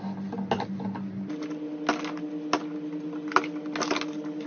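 Plastic foaming hand-soap pump bottles being lifted from a paper shopping bag and set down on a marble tabletop: irregular light clicks and knocks, about a dozen.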